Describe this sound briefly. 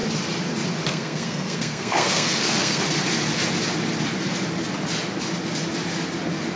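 Steady mechanical hum and hiss of a hog barn's interior.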